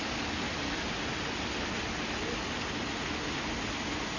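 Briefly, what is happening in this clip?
Small waterfall pouring over rocks into a pool on a rocky forest stream.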